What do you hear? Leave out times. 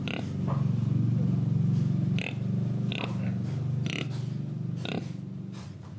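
Young pigs grunting close to the microphone.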